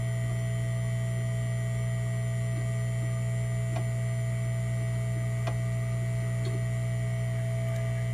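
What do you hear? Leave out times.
Hot air rework station running while it warms up: a steady low hum with faint steady high tones.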